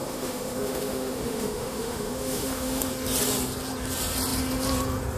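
Honeybees buzzing on an open brood frame: a steady hum of many bees, with one sharp click near the end.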